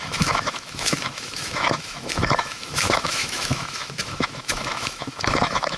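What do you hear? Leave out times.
A hiker's footsteps crunching through leaf litter and twigs on a forest trail, with brush rustling as it is pushed past.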